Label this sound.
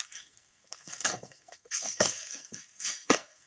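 pole cutter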